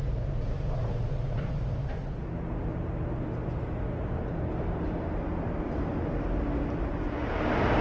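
Steady low hum and rushing noise of the Hoover Dam power plant's hydroelectric turbine-generators, strong enough to make the floor vibrate. About seven and a half seconds in it grows louder and brighter as the generator hall opens up.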